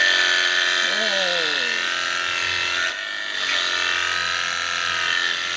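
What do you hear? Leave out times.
VEVOR cordless battery power washer running, its small electric pump giving a steady whine while the spray hisses.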